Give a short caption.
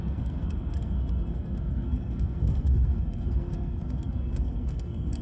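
Steady low rumble of engine and road noise inside a GO Transit coach bus on the move.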